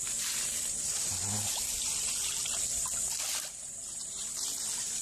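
Creek water splashing and trickling as a wooden stick is pushed through it, with two louder splashes about a half and three and a half seconds in, over a steady high-pitched hiss.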